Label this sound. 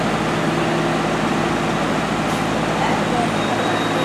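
fire engine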